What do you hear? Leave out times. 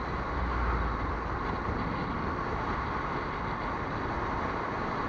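A vehicle under way.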